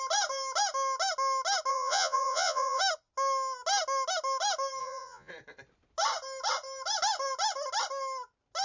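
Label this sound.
rubber chicken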